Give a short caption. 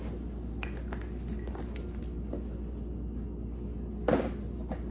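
Scattered sharp clicks and clatters of small plastic toys knocked about on a tile floor by a puppy.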